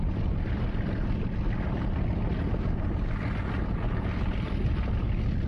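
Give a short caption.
Wind buffeting the microphone over the steady rumble of a moving passenger train, heard from an open coach doorway.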